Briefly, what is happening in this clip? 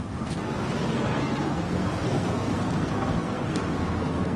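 Outdoor street background: a steady low rumble of traffic.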